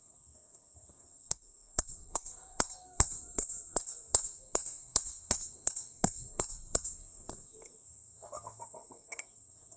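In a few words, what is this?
seal driver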